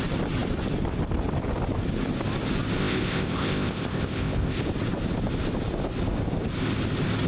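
A vehicle engine running steadily at an even speed, with wind rumbling on the microphone.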